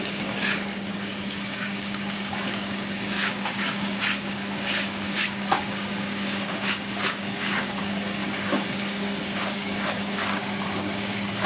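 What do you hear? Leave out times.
Water running steadily from a garden hose onto a wet concrete floor, with many short wet slaps and squelches as hands rub and scrub a skinned snake carcass under the stream.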